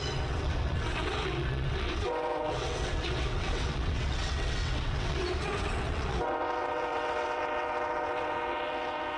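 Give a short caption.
Freight train with BNSF diesel locomotives passing close by, its engines and wheels giving a steady low rumble. A locomotive horn sounds the grade-crossing pattern over it: two long blasts, a short one.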